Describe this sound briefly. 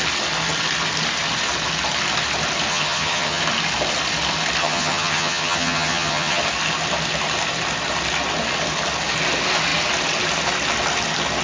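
Bathtub spout running, water gushing steadily into a filling tub.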